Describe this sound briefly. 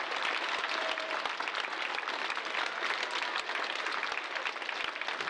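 Theatre audience applauding: many hands clapping in a dense, steady ovation.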